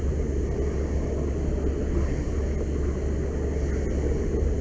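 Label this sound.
fire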